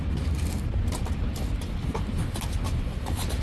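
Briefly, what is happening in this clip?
Friesian horses shifting about on a wet concrete yard.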